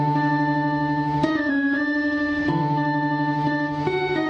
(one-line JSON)
{"title": "Orgue électrique au marché de Bab el-Louk", "date": "2010-02-10 11:56:00", "description": "Monsieur Youssef, accordeur de piano dont la boutique est située au premier étage du marché de Bab el-Louk au Caire essaie pour nous son orgue électrique.", "latitude": "30.04", "longitude": "31.24", "altitude": "28", "timezone": "Africa/Cairo"}